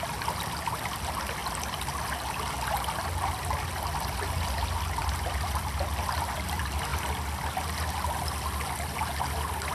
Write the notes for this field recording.
River flow, summer time @ Martinovo Selo, Grobnik region, Croatia.